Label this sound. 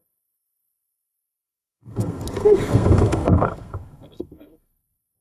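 kayak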